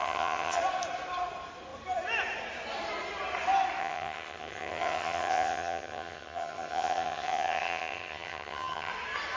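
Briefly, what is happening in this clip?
Voices calling out and shouting continuously around a boxing ring, mixed with dull thuds of gloved punches and boxers' feet on the ring canvas.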